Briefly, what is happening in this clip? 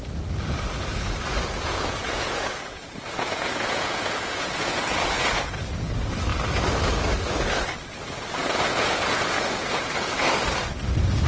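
Skis hissing and scraping over groomed snow while skiing downhill, with wind rushing on the camera's microphone.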